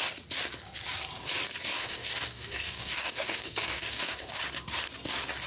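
Soaked Harmony melon soap bar and a scrub sponge squeezed and kneaded by hand in a basin of water, the thick lather squelching in many quick, irregular squeezes.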